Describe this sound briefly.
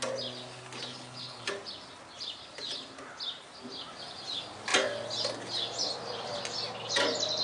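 Several sharp clacks of metal tongs against the grill grates as bratwursts are turned and moved on a gas grill, with birds chirping continuously in the background.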